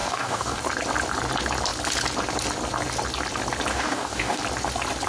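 Pot of beef pochero simmering, its tomato broth bubbling with a steady crackle of small pops, while a spoon stirs through the added cabbage leaves.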